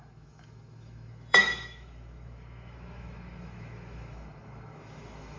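Kitchenware handled while a chocolate sponge cake is brushed with syrup: a few light taps, then one sharp clink that rings briefly, about a second in.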